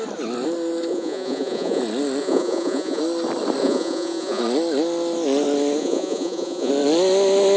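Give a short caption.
Tractor engine working under load as it ploughs.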